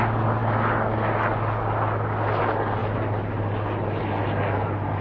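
An aircraft engine running with a steady low hum, under a loud rushing noise that swells and fades.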